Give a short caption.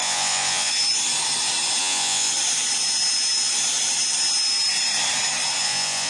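Handheld hair dryer blowing steadily: a rushing of air with a thin, steady high whine from its motor.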